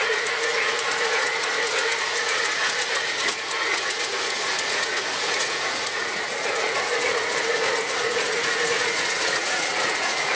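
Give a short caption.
O-gauge brass model steam locomotive and passenger cars running at speed on a model railway layout: a steady, continuous clatter and rumble of the wheels on the track.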